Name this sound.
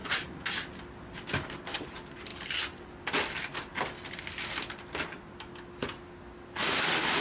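knife chopping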